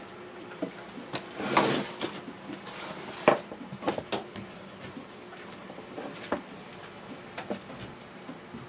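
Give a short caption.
Scattered knocks, clicks and clatter from a plumber working overhead on leaking water pipes.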